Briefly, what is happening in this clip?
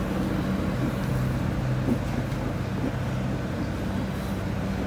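Steady background hum with an even hiss.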